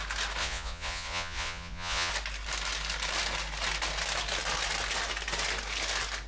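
Sheet of paper foil (food-wrapping paper) crinkling and rustling as it is rolled tightly around a date roll by hand, a continuous run of small crackles.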